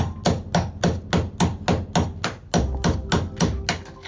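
Hammer striking a chisel held against a concrete wall, chipping a hole in the concrete: a steady run of sharp metal-on-metal blows, about three to four a second, stopping shortly before the end.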